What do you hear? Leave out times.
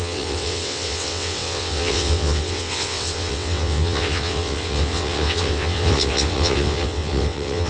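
Wind rumbling steadily on a bike-mounted action camera's microphone while riding a mountain bike on gravel, with the hiss of tyres on the road and scattered sharp clicks from gravel and the rattling bike.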